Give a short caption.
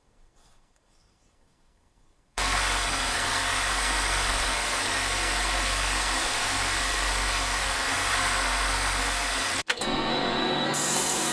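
Small variable-speed bench metal lathe running with a steady motor whine, spinning a brass cup while abrasive paper is held against it and sands with a loud hiss.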